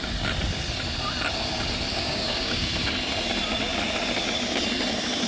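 Wind rumbling on a handlebar-mounted camera's microphone while riding a bicycle, with tyres rolling over asphalt. A faint steady hum comes in about halfway through.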